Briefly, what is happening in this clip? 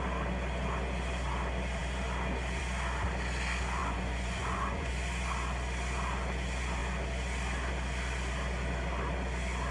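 Compact soil vacuum excavator running, a steady low drone with a faint high whine. Irregular rattling ticks sound over it throughout.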